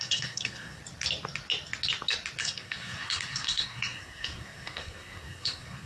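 Hot oil in a kadhai crackling and spitting with irregular sharp pops as dough balls of semolina and coconut are dropped in to deep-fry. The pops come thick at first and thin out over the last couple of seconds.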